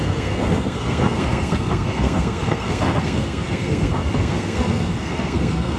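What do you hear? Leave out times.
Container freight train wagons rolling past close by: a steady rumble of steel wheels on the rails, with occasional clicks over rail joints.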